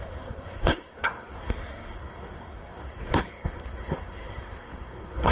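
A baseball bat striking a pumpkin in four hard hits, two in quick succession at the start, then two more about two seconds apart, each a sharp chop as the pumpkin breaks apart.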